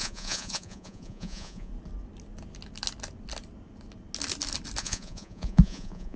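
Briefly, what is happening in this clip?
Shiny plastic wrappers of 2023 Topps Japan Edition baseball card packs crinkling in the hands and being snipped open with scissors, in irregular bursts of crackle.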